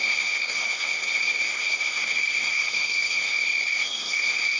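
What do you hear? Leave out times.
Bandsaw cutting a piece of she oak limb, in two long passes with a short break and a few knocks between them; a steady cutting noise with a high whine.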